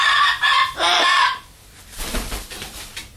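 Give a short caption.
Cockatoos squawking.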